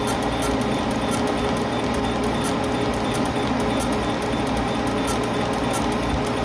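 Capacitor discharge resistance welder firing its copper roll-spot wheel electrode on stainless steel sheet, an even series of sharp weld snaps several times a second as the wheel rolls along the seam, over a steady low hum.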